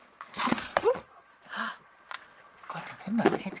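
A woman's startled wordless vocal sounds: short exclamations and breaths with gliding pitch, between a few light clicks.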